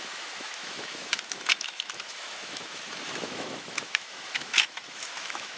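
Wind buffeting the microphone over water moving against a sea rock, with a scatter of sharp clicks and scrapes, the loudest just under five seconds in.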